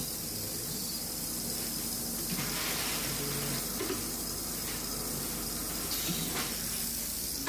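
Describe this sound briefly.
Steady hiss of steam with a low hum from the plumbing of a Steelco VS6/2 steam sterilizer running its test cycle, with a few short knocks and clicks.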